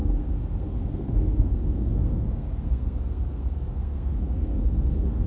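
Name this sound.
car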